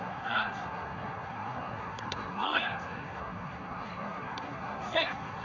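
Three short, high shouted calls about two seconds apart at a rugby scrum as it packs down, over a steady wash of open-air crowd and ground noise.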